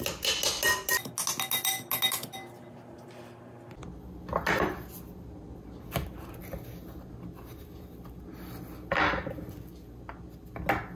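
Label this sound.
kitchen utensils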